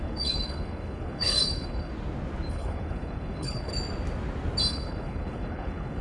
neoscenes: Melbourne Central, Track 1
Melbourne VIC, Australia, 30 May 2011